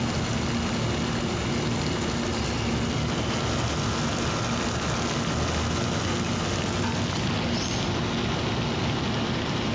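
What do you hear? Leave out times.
Steady rushing outdoor background noise with a low hum underneath, and a few faint brief chirps.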